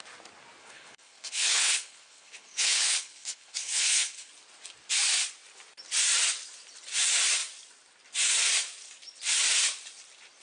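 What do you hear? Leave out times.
A hand tool striking repeatedly.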